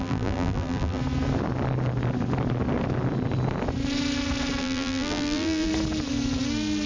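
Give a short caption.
DJI F550 hexcopter's motors and propellers buzzing steadily, heard from the camera on the airframe.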